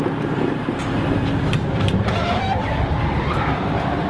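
Class 221 Voyager diesel-electric train idling at a standstill, a steady low rumble from its underfloor diesel engine heard inside the passenger coach.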